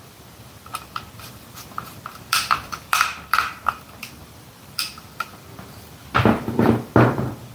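Hands handling wires, a screwdriver and plastic push-button parts: scattered small clicks and knocks, a few sharper clicks about two and a half seconds in, and a louder clatter of handling near the end.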